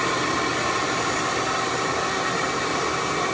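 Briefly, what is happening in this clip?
Bee vacuum running steadily, a whooshing suction noise with a faint hum, as its hose nozzle sucks honey bees off a cluster hanging under a pulled-up floorboard.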